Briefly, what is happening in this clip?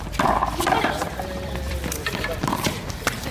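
Frontenis rally: the hard rubber ball cracking off rackets.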